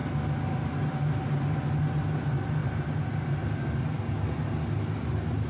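Fishing boat's engine running steadily, a deep, even drone.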